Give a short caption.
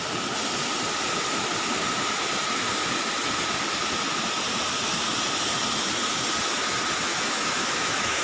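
Waterfall rushing steadily down a rocky gorge, a loud, even noise of falling water.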